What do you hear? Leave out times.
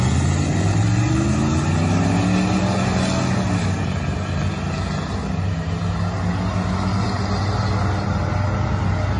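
A Duramax diesel pickup and a car launching side by side on a drag strip and accelerating down the quarter mile.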